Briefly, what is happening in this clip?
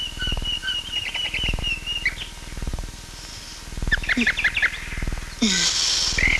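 Night ambience.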